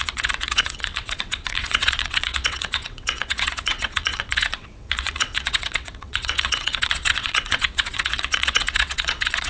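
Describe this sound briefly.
Continuous fast typing on a stock, unmodded Keychron Q4 60% mechanical keyboard fitted with clicky Gateron G Pro Blue switches and Keychron OSA double-shot PBT keycaps: a dense run of sharp key clicks, broken by a few brief pauses.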